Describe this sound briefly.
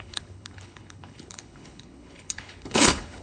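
Footsteps and clicks of a phone being handled while walking.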